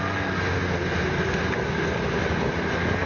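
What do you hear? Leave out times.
Snowmobile engine running along a snowy trail, its pitch rising and falling with the throttle.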